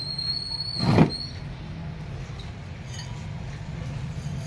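Washing machine outer tub assembly being handled: a brief high squeal and a single loud knock about half a second in, over a steady low rumble.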